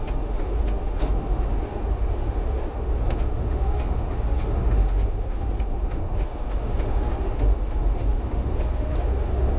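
Steady low drone of a Volvo 780 semi-truck cruising at highway speed, heard from inside the cab: engine and road noise together, with a few faint light ticks now and then.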